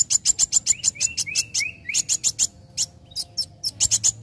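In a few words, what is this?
sunbird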